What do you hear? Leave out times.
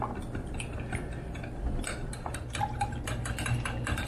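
A metal fork whisking eggs in a glass Pyrex measuring cup.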